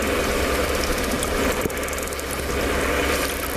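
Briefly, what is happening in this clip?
Underwater sound around a group of Atlantic spotted dolphins.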